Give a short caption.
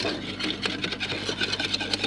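Wire whisk beating a thick egg-yolk béchamel in a copper saucepan.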